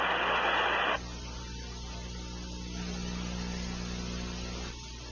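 Radio-channel static hiss that cuts off suddenly about half a second in, leaving a faint steady electrical mains hum.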